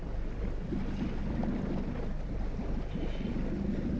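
Steady wind buffeting an action camera's microphone on an open boat at sea, a dense low rumble that rises and falls slightly.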